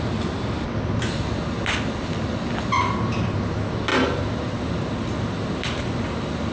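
Five sharp metallic clicks and taps over a steady hiss during TIG tack-welding of a sheet-metal hood. One click about three seconds in rings briefly like a ping.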